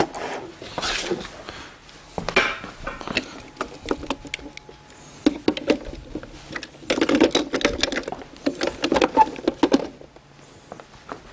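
Handling noises on a desk: a run of irregular clicks and light knocks with bursts of rustling, as objects are moved and set down.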